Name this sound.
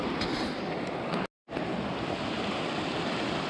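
rushing noise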